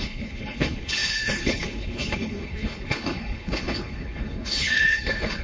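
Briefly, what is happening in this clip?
LHB passenger coaches of an Indian Railways express rolling past on departure: a steady rumble.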